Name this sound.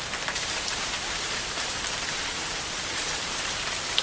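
rain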